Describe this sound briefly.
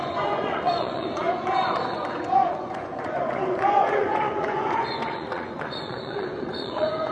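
Many voices of players and coaches shouting and calling out over one another during football drills, echoing in a large indoor practice hall, with scattered thuds and knocks.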